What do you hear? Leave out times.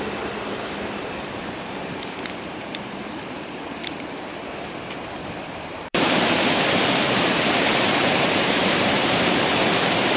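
Seta River in flood after heavy rain, churning through rapids.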